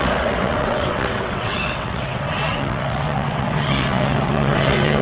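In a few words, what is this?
traffic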